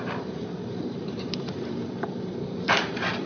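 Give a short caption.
Cardboard box scraping and rustling as a cat pushes into it and paws inside.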